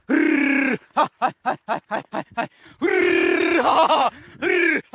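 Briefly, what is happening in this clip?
A man shouting to drive cattle off a crop field: two long drawn-out cries, with runs of short repeated calls in quick succession between and after them.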